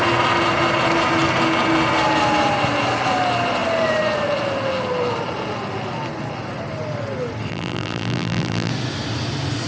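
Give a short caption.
Sur-Ron electric dirt bike's motor whining, rising in pitch as it pulls away and falling again as it slows.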